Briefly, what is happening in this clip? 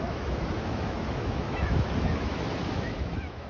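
Ocean surf breaking and washing through the shallows in a steady rush, with wind buffeting the microphone in low gusts.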